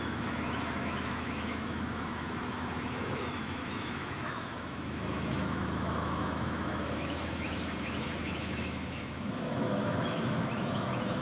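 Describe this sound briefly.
Steady outdoor insect chorus, a high, finely pulsing trill.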